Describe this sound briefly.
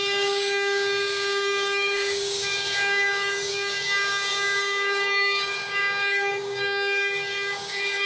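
Multi-head CNC wood router carving wooden panels: its row of spindles runs together with a steady high whine.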